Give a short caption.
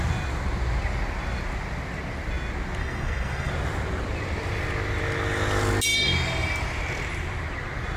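Road traffic at a city intersection.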